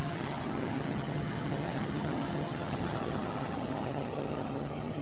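Formation of turboprop military transport aircraft, a four-engine turboprop flanked by twin-engine turboprops, passing overhead. Its propeller drone is loud and steady with a low hum, peaking about one and a half seconds in and slowly fading as the formation moves away.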